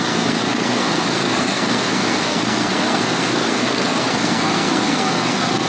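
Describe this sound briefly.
Piper PA-28-140's four-cylinder Lycoming O-320 engine and propeller idling steadily.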